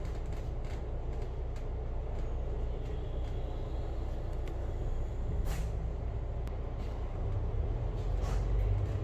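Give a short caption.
Alexander Dennis Enviro500 double-deck bus heard from on board: a steady low engine and road rumble with occasional faint rattles and clicks.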